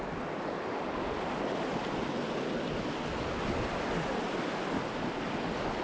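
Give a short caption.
River water rushing steadily, an even hiss with no breaks.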